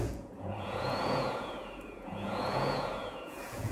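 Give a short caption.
Cold fireworks (cold spark) machines jetting after being started together by remote.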